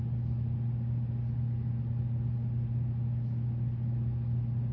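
Steady low hum of room tone, even throughout, with no other sound over it.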